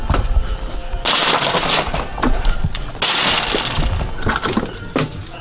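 Rolls of duct tape being grabbed off a store shelf and tossed into a metal shopping cart, knocking and clattering against the wire basket and the other rolls in repeated bursts, the longest about one and three seconds in.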